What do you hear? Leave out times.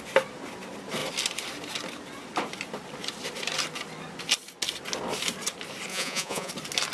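Thin tissue paper rustling and crinkling as it is folded and pressed around a small painted panel, with a few sharp clicks along the way.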